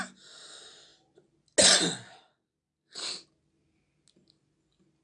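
A person coughing three times, the second cough the loudest.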